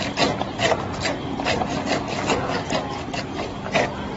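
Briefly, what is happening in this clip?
Milk squirting from a cow's teats into a steel bucket during hand-milking: a quick, uneven run of short, faint strokes.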